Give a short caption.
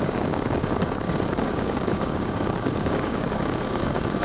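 Helicopter running steadily: a dense, even rotor and engine noise with a faint high whine held at a steady pitch.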